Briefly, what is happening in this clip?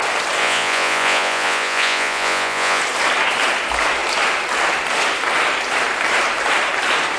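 Audience applauding.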